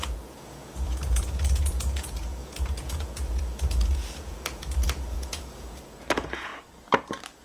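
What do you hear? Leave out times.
Typing on a MacBook laptop keyboard: quick runs of key clicks with dull thumps under them.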